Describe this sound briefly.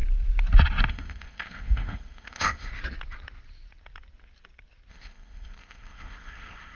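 Skate blades scraping and gliding on clear natural ice, with wind rumbling on the microphone.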